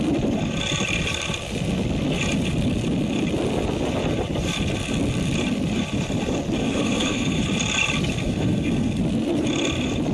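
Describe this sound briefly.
Fishing boat's engine running steadily under a constant rush of wind and sea. Several faint high tones waver in and out above it.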